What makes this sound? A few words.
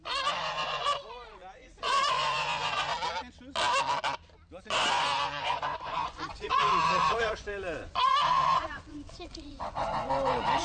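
goose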